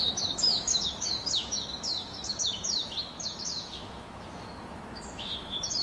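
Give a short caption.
A bird singing.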